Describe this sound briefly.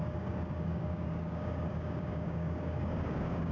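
A tug's diesel engines running in a steady low drone under load while towing on a line, heard from on board.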